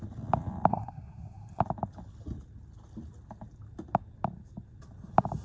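Cloth scrubbing a car's floor carpet: low rubbing with irregular sharp taps and knocks, several in quick succession about two seconds in and again near the end.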